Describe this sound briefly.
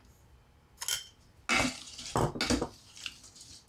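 A few light clinks of a metal spoon scooping sugar from a glass bowl.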